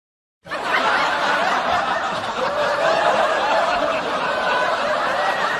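A crowd of people laughing, many voices overlapping, starting about half a second in.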